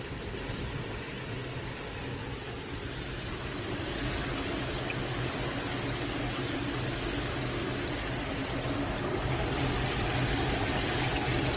koeln, street after heavy rain
recorded june 22nd, 2008, around 10 p. m.
project: "hasenbrot - a private sound diary"
Cologne, Germany